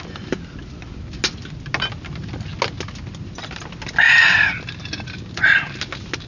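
Wood stove fire crackling inside a tent, with scattered sharp pops about once a second over a low steady rumble. About four seconds in comes a louder half-second breathy hiss, and a shorter, fainter one follows near six seconds.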